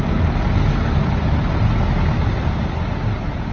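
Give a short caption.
Large truck engines idling steadily in the open air, a low rumble under a broad noise.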